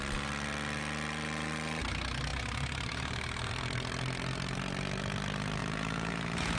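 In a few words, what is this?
tractor engine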